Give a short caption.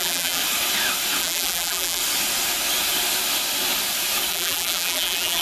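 Plasma cutter cutting through a steel cross member of a truck body: a steady, loud hiss of the arc and its air jet, unbroken throughout.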